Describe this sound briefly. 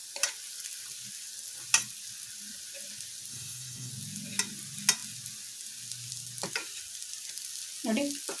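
Raw banana slices sizzling in shallow oil in a nonstick pan, with a dozen or so clicks and taps of a steel fork against the pan as the slices are turned.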